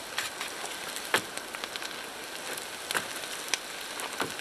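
Sliced potatoes and onions frying in olive oil in a cast iron pan: a steady sizzle with a sharp pop now and then.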